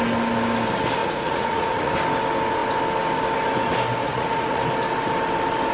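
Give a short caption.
Star SR20R CNC Swiss-type lathe running a machining cycle: a steady machine whine over the hiss of coolant spray.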